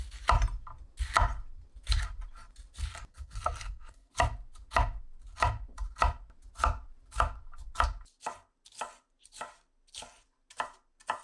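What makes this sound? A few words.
knife chopping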